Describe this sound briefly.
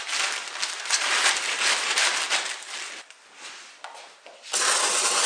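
A hand scraper scraping old finish off the wooden side of a cabinet in repeated short strokes.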